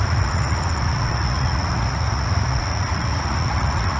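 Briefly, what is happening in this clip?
A steady, high-pitched chorus of insects, such as crickets, over a low steady rumble.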